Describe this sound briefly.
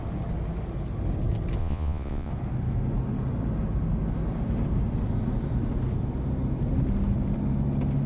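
Road noise inside a moving vehicle's cabin: a steady low drone of engine and tyres at highway speed.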